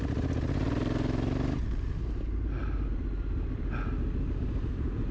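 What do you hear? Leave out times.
Honda Africa Twin CRF1100's parallel-twin engine running under load off-road, its engine speed rising and falling as the throttle is worked.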